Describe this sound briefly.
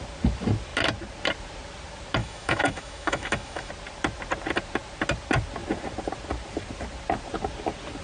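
Irregular light clicks and knocks of a plastic dash mount rail and its screws being handled and set into place on a Jeep Wrangler JL dashboard, with a screwdriver knocking against the parts now and then.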